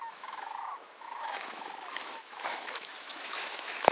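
Sandhill cranes calling overhead, their rolling, rattling calls overlapping, strongest in the first second and a half and then fading. Dry grass rustles against the microphone, and a single sharp click about four seconds in is the loudest sound.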